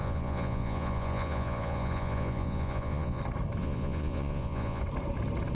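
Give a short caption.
Steady wind rush and rumble on the microphone with tyre and road noise from a Catrike Musashi recumbent trike rolling along asphalt.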